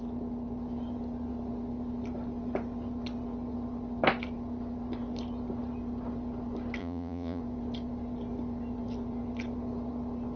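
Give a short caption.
Close-up eating sounds: scattered small clicks and taps of chewing and of pork bits being picked by hand off a wooden board.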